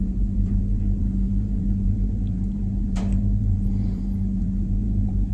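Steady low electrical-sounding hum, with a single short click about halfway through.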